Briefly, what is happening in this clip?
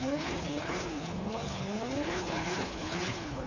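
Nissan 200SX S14 drift car's engine heard from on board, revs rising and falling over and over as the throttle is worked through a drift.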